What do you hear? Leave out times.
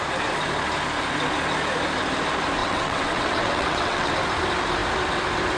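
Semi tractor's diesel engine running steadily as the rig pulls slowly past, with low rumble and road noise at an even level.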